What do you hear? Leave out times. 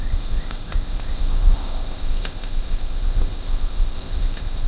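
Steady high-pitched insect chorus, with a few sharp clicks from the crossbow as it is cocked with a rope cocker.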